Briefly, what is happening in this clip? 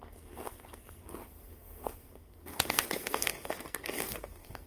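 A person biting and chewing Lay's Poppables Veggie Sea Salt potato chips close to the microphone: crisp crunches and crackling chews.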